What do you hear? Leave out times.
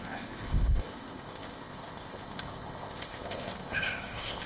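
Plastic clicks and knocks of a round thermal ice-fishing tip-up being set over a hole.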